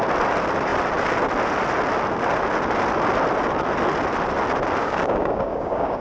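Loud, steady wind rushing over the microphone, as from riding an electric bike at speed.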